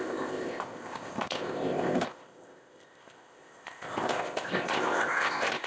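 Skateboard wheels rolling on concrete with sharp clacks of the board striking the ground, broken by a quieter stretch in the middle. Near the end, the board clatters on the concrete as a skater falls.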